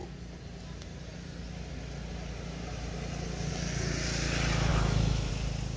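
A motor vehicle passes by. Its engine hum and tyre noise grow to a peak about four and a half seconds in, then fade.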